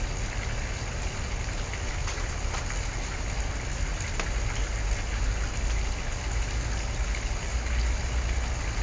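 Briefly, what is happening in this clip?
Steady background noise: an even hiss with a low rumble underneath and no distinct events.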